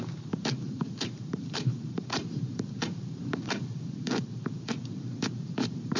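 A rounded hammerstone scraping and tapping along the edge of a flint core as a Levallois knapper grinds the edge dull to make a striking platform. It makes an irregular run of short, sharp stony clicks, about three a second, over a low steady hum.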